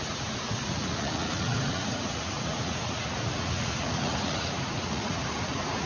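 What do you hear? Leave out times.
Steady traffic noise from cars on a city road.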